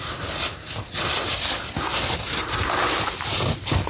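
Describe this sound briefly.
Large dogs play-wrestling on snow, with irregular scuffling and short noisy bursts as they tussle.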